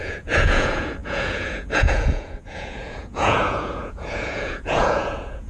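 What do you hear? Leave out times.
A cyclist's heavy, laboured breathing under hard effort on a steep climb.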